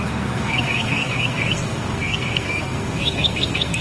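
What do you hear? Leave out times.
Songbirds singing in a long series of short, quickly repeated chirping notes, with occasional higher trilled phrases, over a steady low hum.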